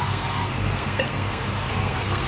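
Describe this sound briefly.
Steady low motor hum over a haze of machine noise.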